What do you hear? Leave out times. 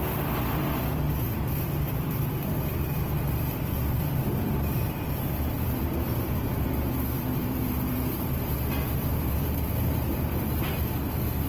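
Low, steady machinery rumble.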